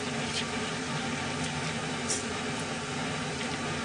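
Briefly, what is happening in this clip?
A steady mechanical hum with a low droning tone, like an appliance or fan motor running, with a few faint clicks scattered through it.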